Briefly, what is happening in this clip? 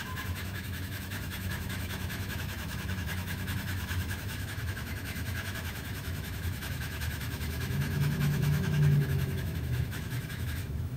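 HB graphite pencil scratching on paper in shading strokes, over a faint steady hum.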